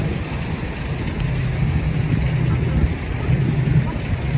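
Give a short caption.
Bicycle riding along a paved path: a steady low rolling rumble from the ride.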